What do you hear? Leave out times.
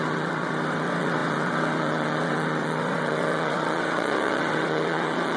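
Homemade lawnmower generator running steadily: a Predator 173cc 6 hp vertical-shaft engine driving a 120 A alternator, its pitch shifting slightly now and then.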